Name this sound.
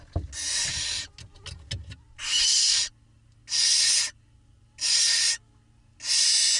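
barn owl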